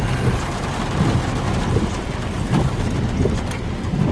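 Thunderstorm wind gusting against the microphone, with rain falling and a few sharp taps.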